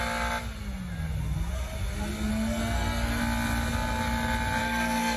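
A car engine revved and held at a steady high pitch. The revs drop away about half a second in, are brought back up and held for several seconds, then fall again near the end.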